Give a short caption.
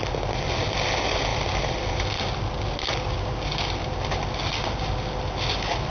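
Dry, frost-killed tomato vines crackling and snapping as they are pulled and broken out of a wire trellis.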